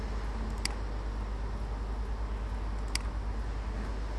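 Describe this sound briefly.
Steady low hum and hiss of a recording microphone.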